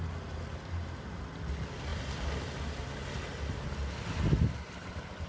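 Ocean waves washing and breaking, with wind buffeting the microphone. The waves swell and fall, and the loudest one breaks about three-quarters of the way through.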